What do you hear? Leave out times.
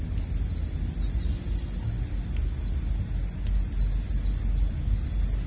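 Steady high-pitched chorus of insects, several even tones held together without a break, over a low steady rumble.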